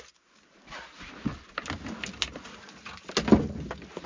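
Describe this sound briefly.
Rustling, clicks and knocks of someone moving about and handling wood and small objects, in several short stretches that cut off abruptly.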